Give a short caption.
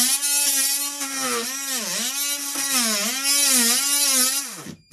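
Oscillating multi-tool running off a 12-volt car battery, cutting into a wooden wall corner: a buzzing whine whose pitch keeps sagging and recovering as the blade loads. It runs in stretches, stopped briefly several times as it is switched off and on.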